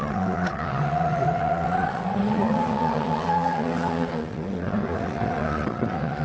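Nissan S14 drift car sliding sideways, its engine revving up and down and its rear tyres screeching.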